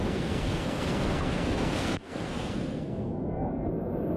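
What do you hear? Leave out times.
Whitewater rapids rushing and churning loudly around a kayak, heard from a camera mounted on the boat.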